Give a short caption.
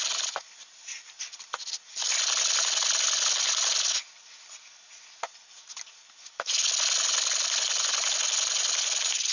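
Steel mezzaluna blade being sanded by hand on a sheet of sandpaper.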